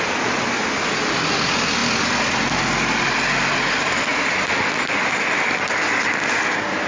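Steady noise of road traffic, dulled by the surrounding hedges, swelling between about one and six seconds in. A few brief sharp clicks come near the middle.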